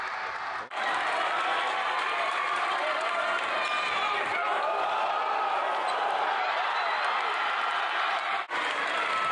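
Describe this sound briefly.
Basketball game sound in a gym: a crowd of voices shouting and cheering, with a basketball bouncing on the court.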